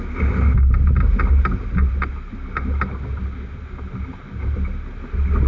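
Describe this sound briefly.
Rushing white-water rapids splashing around a rowed drift boat, with a pulsing low rumble and frequent short knocks and slaps of water on the hull and oars.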